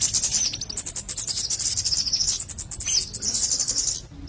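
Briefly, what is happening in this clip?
Scarlet-headed flowerpecker (cit kemade) calls.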